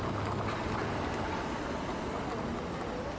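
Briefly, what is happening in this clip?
Street traffic noise.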